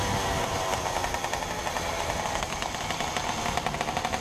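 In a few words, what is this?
scooter engine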